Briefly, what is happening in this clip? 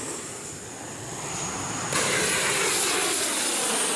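Kawasaki T-4 jet trainers passing low overhead one after another on landing approach.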